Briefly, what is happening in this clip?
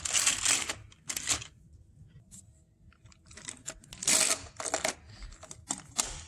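Plastic toy train engine and trucks being handled on a wooden floor: several bursts of clattering and scraping, with a faint steady hum underneath.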